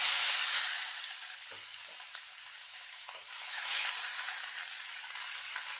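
Onion paste hitting hot oil in a kadai and sizzling loudly, strongest in the first second, then frying on steadily while a wooden spatula stirs it, with short clicks and scrapes against the pan.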